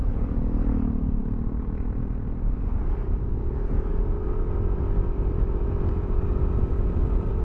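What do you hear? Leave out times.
Yamaha NMAX 155 scooter's single-cylinder engine running at road speed under heavy wind rumble on the microphone.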